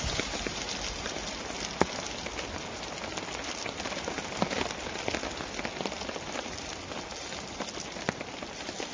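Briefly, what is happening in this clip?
Lamb skewers sizzling and spitting in a frying pan on a Trangia camping stove, a steady crackling hiss.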